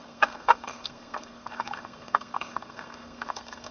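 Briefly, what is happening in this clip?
Light, irregular clicks and taps of a small screwdriver and fingers on 3D-printed plastic clock parts as the screws in the clutch are adjusted and the frame is handled.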